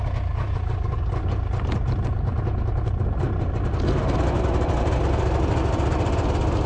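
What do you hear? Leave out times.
Ski-Doo snowmobile engine running as the sled gets under way.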